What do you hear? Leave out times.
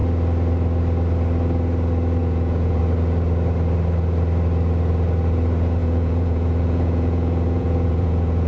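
Piper PA-28's piston engine and propeller droning steadily in cruise, heard from inside the cockpit.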